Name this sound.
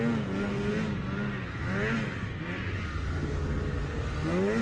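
snowmobile engine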